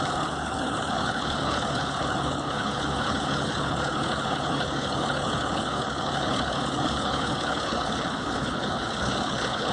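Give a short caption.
Tractor engine running steadily while powering a tractor-mounted Parazzini boom sprayer that is spraying.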